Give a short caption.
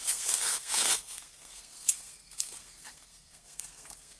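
Newspaper and plastic packing wrap being torn and crumpled by hand, in irregular bursts of tearing and crinkling.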